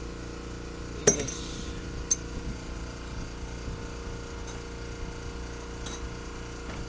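Air compressor running steadily, making noise, with metal hand tools (a crescent wrench and pliers) clinking: one sharp ringing clink about a second in and a few lighter ones after.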